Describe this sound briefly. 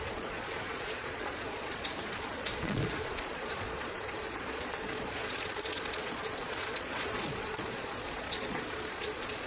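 Semolina and vegetable patties shallow-frying in oil in a pan: a steady sizzle with fine crackles and pops. A few sharp knocks come through it.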